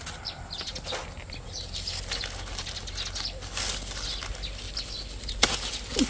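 Pear-tree leaves and paper fruit bags rustling and crinkling as a gloved hand works through the branches to pick a bagged pear, with a few sharp clicks.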